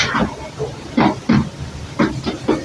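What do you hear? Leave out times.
Scattered soft knocks and scrapes of kitchen utensils: a spoon working in a plastic mixing bowl and a metal baking tin being handled as it is greased. There are about eight short strokes, spaced irregularly.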